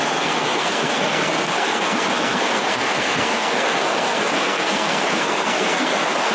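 Shallow, rocky trout stream running over riffles and stones: a steady, even rush of water.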